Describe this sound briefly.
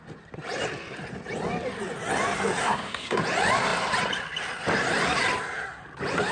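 Radio-controlled cars' motors whining, the pitch rising and falling again and again as they speed up and slow down.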